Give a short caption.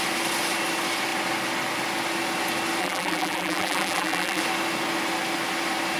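Steady mechanical hum heard inside a car cabin while it sits idling.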